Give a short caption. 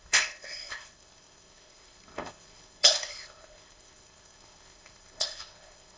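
A metal fork clinking and scraping against a stainless steel saucepan as pinto beans are scooped out into the chili pot.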